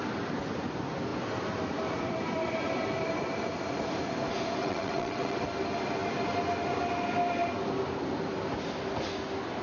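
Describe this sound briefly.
TER2N NG (Z 24500) double-deck electric multiple unit running, its traction motors giving a steady whine of several tones over the rumble of the train.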